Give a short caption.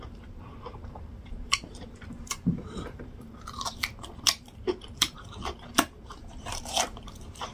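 A man chewing a mouthful of yam fufu and egusi soup, close to the microphone.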